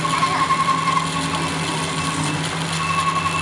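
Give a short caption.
Metal lathe turning a steel truck axle shaft.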